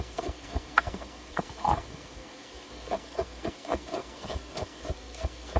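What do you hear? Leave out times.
Chef's knife slicing green bell peppers into strips on a wooden cutting board: a series of short knocks of the blade against the board.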